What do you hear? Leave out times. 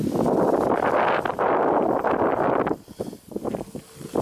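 Strong wind buffeting the camera's microphone in uneven gusts.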